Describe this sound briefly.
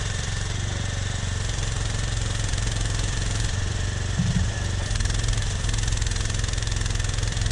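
Springer Max Pro mini excavator's engine running steadily as the machine digs out and lifts a tree stump, with a few brief knocks along the way.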